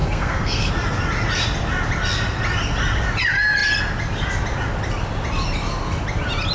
Currumbin QLD, Australia - Morning sounds in the garden
This was recorded in my garden in the morning in March. It was a warm, slightly overcast & windy morning. Birds, kids walking to school, traffic, wind chimes and a moth flying passed the microphone at 1:42 and 1:48. Recorded on a Zoom H4N.
27 March 2015, 08:45